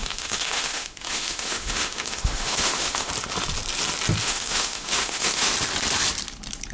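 Thin plastic shrink-wrap film crinkling as it is torn open and pulled off by hand, with a brief pause about a second in.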